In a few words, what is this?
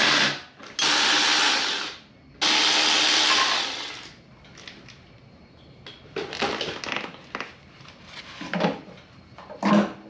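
electric ratchet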